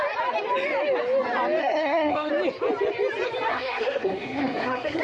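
A group of adults and children talking over one another, excited and laughing.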